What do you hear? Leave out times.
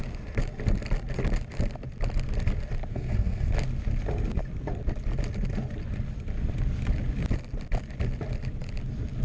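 A 2016 Specialized Enduro Expert Carbon mountain bike rolling fast down rocky dirt singletrack: its tubeless tyres rumble and crunch over the trail, with frequent knocks and rattles as it hits rocks and roots. Wind buffets the action-camera microphone throughout.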